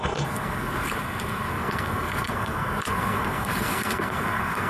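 FAC-rated .25 air rifle firing a shot: two sharp cracks under half a second apart at the start. Faint scattered clicks and rustles of handling follow.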